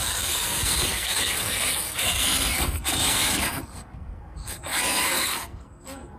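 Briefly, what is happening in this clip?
Traxxas TRX-4 Sport RC crawler's brushed electric motor and geared drivetrain whining as it drives its stock tracks through snow. The pitch rises and falls with the throttle, and the whine stops briefly several times as the throttle is let off.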